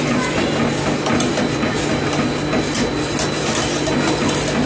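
Wire whisk clinking and scraping against the sides of a steel saucepan in quick, uneven strokes as it stirs milk, over a low steady hum.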